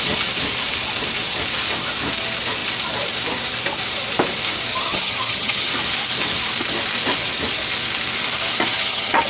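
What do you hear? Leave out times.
Diced onion sizzling in hot oil in a stainless steel skillet, stirred steadily, with a few sharp clicks of the utensil against the pan.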